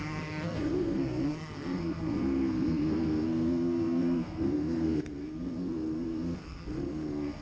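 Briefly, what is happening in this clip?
Off-road motorcycle engine heard close up through a helmet camera, revving up and down over and over as the rider works the throttle and gears at racing pace.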